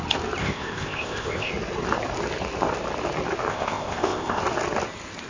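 Fish soup boiling hard in a pan over a campfire: steady bubbling with many small pops, dropping away about five seconds in.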